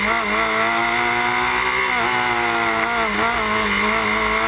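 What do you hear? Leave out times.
Open-wheel single-seat race car's engine heard on board while lapping.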